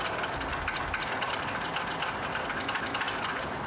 Soundscapes > Nature
Summer midnight rain
Raindrops on the window/metal roof at 4:44am in Seattle, WA.
raining, drops, drip, water, dripping, weather, wet, raindrop, raindrops, droplets, field-recording, shower, rain